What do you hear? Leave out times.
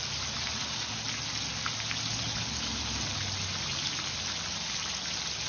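Canola oil sizzling and crackling steadily around battered chicken wings frying in a cast iron skillet, a rain-like hiss dotted with small pops. The frying is still lively, a sign that moisture is still cooking out and the chicken is not yet done.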